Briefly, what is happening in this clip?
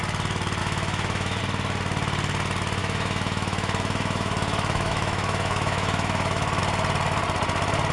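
Small engine of a homemade minitractor running steadily while driving, growing gradually louder as it approaches.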